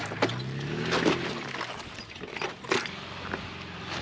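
Off-road vehicle engine running and revving up briefly about a second in, with several sharp knocks and clunks.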